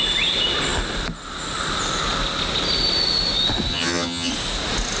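Outdoor woodland ambience: a steady hiss with a thin, high, steady tone and a few short high chirps. There is a brief rustle about three and a half seconds in.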